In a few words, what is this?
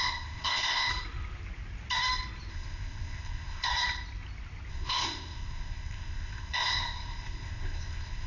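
animal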